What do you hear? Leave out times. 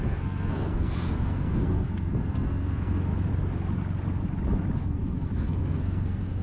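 Inflatable boat under way on choppy water: a steady outboard motor hum under wind buffeting the microphone and waves splashing against the hull.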